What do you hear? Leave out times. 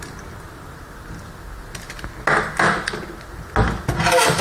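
Handling noises of a computer motherboard and tools on a workbench: two sharp clicks.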